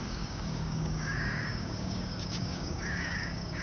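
Bird calling outdoors: short, harsh calls repeated about once a second, three or four in a row, over a steady high hiss.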